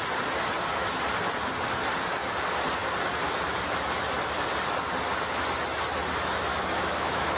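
Cold pyro spark fountains on a spinning fan wheel machine, firing together in a steady hiss.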